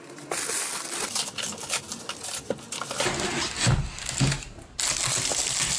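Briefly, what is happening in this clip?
Unpacking sounds: cardboard and plastic wrapping rustling and crinkling, with scattered clicks and knocks as a plastic tool case is handled and opened.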